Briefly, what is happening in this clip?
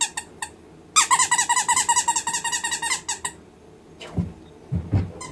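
Squeaky dog toy squeezed in short bursts of rapid squeaks.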